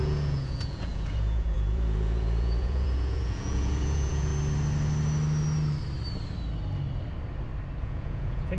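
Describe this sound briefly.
Cummins ISX diesel of a 2008 Kenworth W900L, heard from inside the cab, pulling the truck away and working up through the gears.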